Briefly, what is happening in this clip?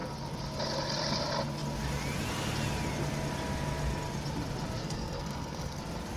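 Engine running steadily.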